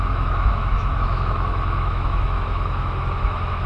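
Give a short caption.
Cessna 150's four-cylinder Continental O-200 engine and propeller running steadily at low power, heard inside the cabin.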